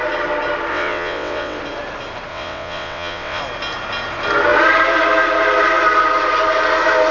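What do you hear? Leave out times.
Steam whistle of Reading T-1 4-8-4 No. 2102, several notes sounding together, blown in three long blasts, the third the longest.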